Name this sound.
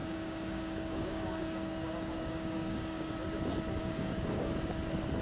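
travel lift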